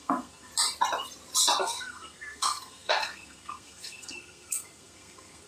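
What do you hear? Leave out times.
Hand kneading crumbly semolina dough in a stainless-steel plate.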